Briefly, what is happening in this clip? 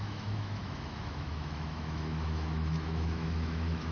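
Engine running steadily with a low hum.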